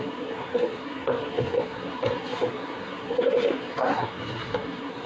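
A serving spoon knocking lightly and irregularly against a clay cooking pot as cooked rice is scooped out, about a dozen short knocks with a slight ring.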